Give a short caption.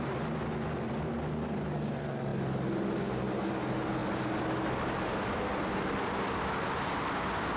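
Metro-North M8 electric multiple-unit cars rolling past, a steady rush of wheel and rail noise with a low motor hum.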